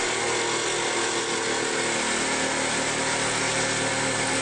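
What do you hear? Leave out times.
Power saw cutting a wooden dowel lengthwise, splitting it in a plywood jig.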